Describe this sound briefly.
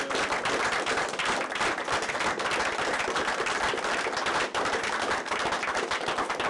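Audience applauding.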